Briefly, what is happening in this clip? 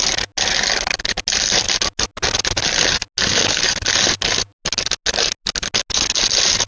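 Thin plastic bag crinkling and rustling in scattered faint bursts as it is slit with a hobby knife, torn open, and a plastic model car body is pulled out of it.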